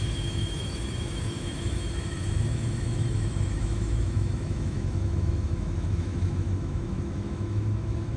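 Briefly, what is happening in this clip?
Intercity V-set double-deck electric train pulling away from the platform.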